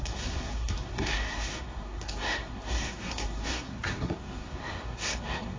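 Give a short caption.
Scattered faint clicks of a computer mouse and keyboard keys, irregularly spaced, over a faint low hum.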